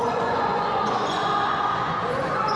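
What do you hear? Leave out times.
One-wall handball play: a small rubber handball smacking off the wall and floor and being struck by hand, with repeated sharp hits, short high sneaker squeaks and indistinct players' voices.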